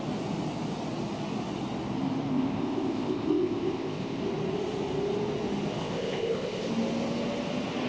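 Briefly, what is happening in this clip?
Kintetsu electric commuter train pulling out of the station.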